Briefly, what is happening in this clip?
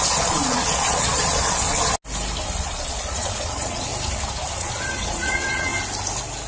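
Steady rushing hiss like running water.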